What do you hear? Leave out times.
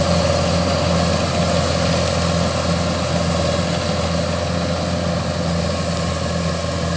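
Kubota combine harvester running steadily as it cuts rice, a constant engine and machinery drone that slowly fades as the machine moves away.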